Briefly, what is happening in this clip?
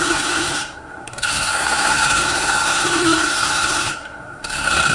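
A turning tool cutting into a spinning ash bowl blank on a Record Power Coronet Herald lathe: a steady hissing, rasping cut as shavings come off while the centre is hollowed out.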